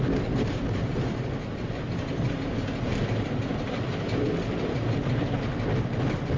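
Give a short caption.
M62 diesel locomotive's engine running steadily in the cab, a low drone, under a loaded freight train, with the wheels clicking and rattling over the rails and turnouts.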